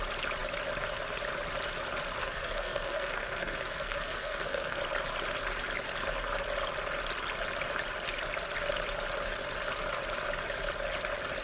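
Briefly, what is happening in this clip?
Steady rain falling on the woodland ground and leaves, an even, unbroken patter.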